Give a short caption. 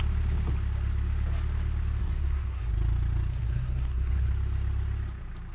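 Land Rover Discovery's engine labouring through deep mud.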